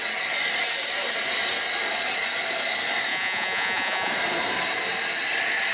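Vintage wooden railway coaches of a steam-hauled train rolling slowly past the platform, giving a steady, loud hissing rush of noise with no clear rhythm.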